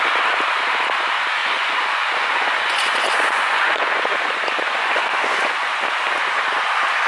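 Antonov An-124's four Progress D-18T turbofan engines at takeoff thrust during the takeoff roll: a steady rushing jet noise full of fine crackling.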